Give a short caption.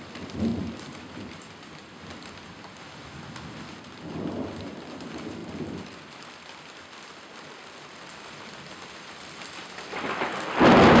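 Thunder rumbling again and again in long rolling swells.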